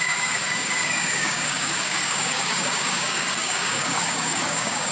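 Steady rushing background noise with a thin, constant high whine. In the first second or so, a faint thin whistling tone slides slightly downward.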